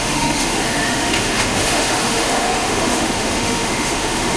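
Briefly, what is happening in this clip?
CNC lathe running in a machine shop.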